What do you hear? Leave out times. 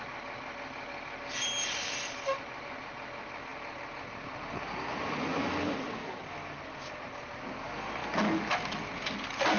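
Heavy Taylor forklift's engine running under load while its forks come down on a car amplifier.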